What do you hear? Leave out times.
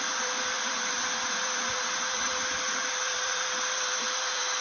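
CNC router spindle running steadily with a high whine while a 1/4-inch V-bit engraves lettering into aluminium sheet, over a wide cutting hiss.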